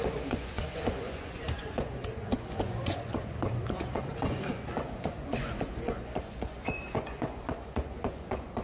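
Cleaver chopping cooked meat on a plastic cutting board: sharp knocks, scattered at first, then a steady run of about three a second from the middle on.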